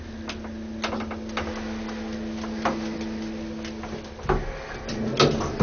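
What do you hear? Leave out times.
Old elevator car running with a steady hum and scattered ticks and clicks.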